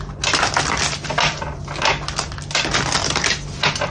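Tarot cards being shuffled and handled: an irregular run of crisp card clicks and flicks, with a few louder snaps.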